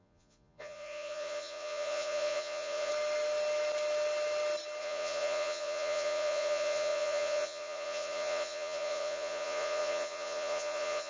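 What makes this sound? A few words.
table saw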